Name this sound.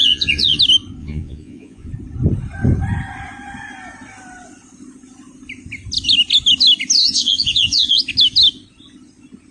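white-eye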